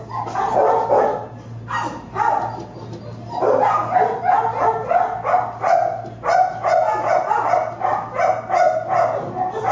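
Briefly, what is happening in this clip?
Shelter dogs barking over and over in a row of steel kennels, with some yips and whimpers mixed in, over a steady low hum.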